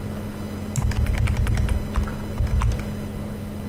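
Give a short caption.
Computer keyboard keys being pressed in a few short bursts of typing with pauses between, as code is edited.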